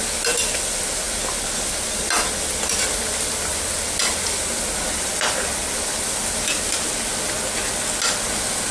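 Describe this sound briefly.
Moong dal pakoras deep-frying in hot oil in a metal kadhai, a steady sizzle, with about a dozen sharp clinks of a metal spatula against the pan as the pakoras are turned over and over to fry evenly.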